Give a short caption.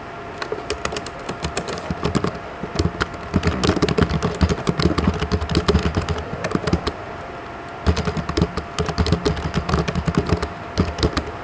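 Typing on a computer keyboard in quick runs of keystrokes broken by short pauses.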